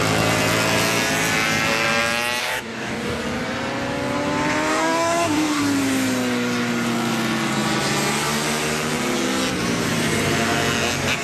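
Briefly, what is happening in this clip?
Racing motorcycles going past at speed, their engines revving up and down, the pitch climbing as they accelerate and falling away as they pass.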